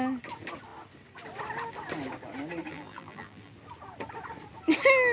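A flock of free-range chickens clucking and calling, with a loud drawn-out call at the start and another loud call falling in pitch near the end.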